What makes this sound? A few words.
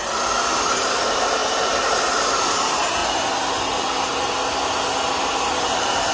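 hair dryer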